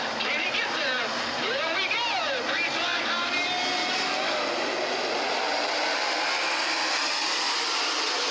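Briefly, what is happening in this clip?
A field of dirt late model race cars racing, their V8 engines running hard throughout, with pitch rising and falling as the cars accelerate and pass.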